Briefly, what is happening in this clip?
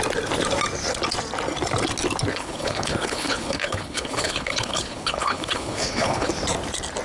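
People eating seafood stew: chewing and smacking on shellfish and octopus, with many small irregular clicks of chopsticks and shells.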